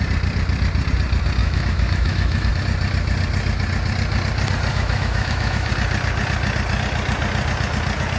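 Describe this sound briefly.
2004 Kawasaki ZX-10R's inline-four engine through a road-legal aftermarket Beet Nassert muffler.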